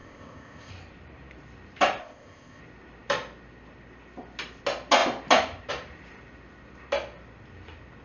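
Wooden chess pieces knocked down on the board and chess clock buttons slapped in a blitz game: two single knocks, then a quick run of about six in a second and a half, then one more.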